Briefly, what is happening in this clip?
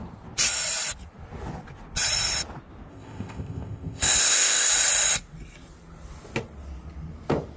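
Compressed-air spot sandblaster hissing in a series of on-off blasts as abrasive media is fired through its shroud onto rusted steel floor panels to strip the rust.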